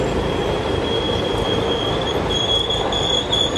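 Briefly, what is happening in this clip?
Indian Railways passenger coaches rolling past at close range, with a steady rumble of wheels on the rails.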